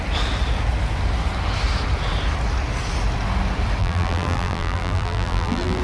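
Steady low rumble of outdoor city ambience: wind on the microphone over distant street traffic.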